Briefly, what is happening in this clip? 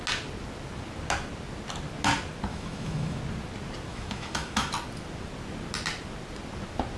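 Scattered small clicks and ticks of a 2 mm hex driver working screws out of a DJI Phantom 2's plastic body shell, irregular.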